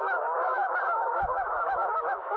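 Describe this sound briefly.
Geese honking.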